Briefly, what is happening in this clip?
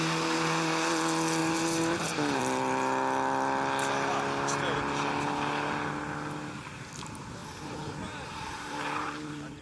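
Peugeot 106 XSi engine running at high revs.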